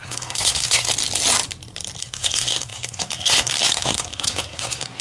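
Silver foil pack of Topps baseball cards being torn open and crinkled by hand, crackling in several uneven bursts.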